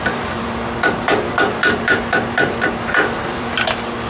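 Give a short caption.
Hammer tapping on the steel cotter pin in the ball-joint stud of a 2002 Ford F-350's front steering knuckle to drive it out.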